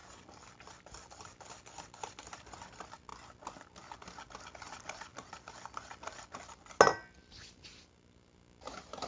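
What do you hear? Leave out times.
Wire whisk beating eggs, sugar and oil in a mixing bowl for cake batter: a fast, continuous patter of whisk strokes against the bowl.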